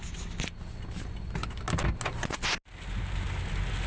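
Clicks and knocks of a phone being handled inside a car, then, after an abrupt cut, the steady low rumble and hiss of a car's cabin while driving in the rain.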